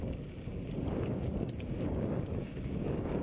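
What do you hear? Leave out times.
Mountain bike rolling fast down a rough gravel track: tyres crunching over loose stones and the frame rattling over bumps, mixed with wind rumble on the microphone.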